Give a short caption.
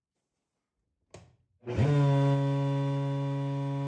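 Small clicks and knocks of hands setting up at a router table.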